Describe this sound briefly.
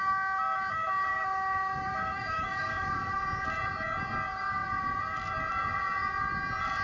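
Ambulance two-tone siren wailing steadily, switching back and forth between two pitches.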